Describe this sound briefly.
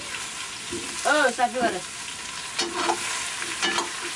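Sliced vegetables sizzling in oil in a black wok while a metal ladle stirs and scrapes the pan, giving frequent short clicks over a steady hiss.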